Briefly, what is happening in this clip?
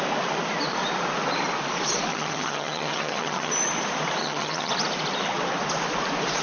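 Small creek running over rocks in a steady, even rush of water.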